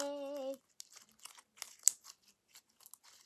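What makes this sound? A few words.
slime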